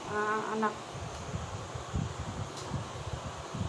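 A voice briefly calls out 'anak', then a steady buzzing background noise with gusty low rumbling on the microphone.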